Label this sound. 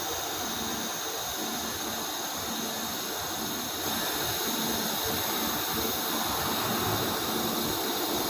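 welding arc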